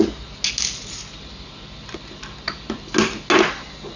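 Light clicks and knocks of a small plastic enclosure and its screws being handled and set down on the floor, with two sharper knocks a little over three seconds in.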